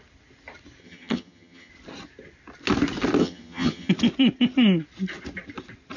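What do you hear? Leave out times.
A cat scrambling inside a cardboard shoe box.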